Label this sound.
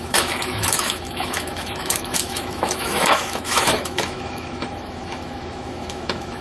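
makeup tools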